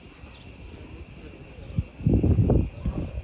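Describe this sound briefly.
A steady, high-pitched insect chorus.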